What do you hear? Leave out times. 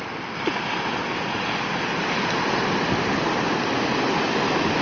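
Sea surf breaking on a shingle beach.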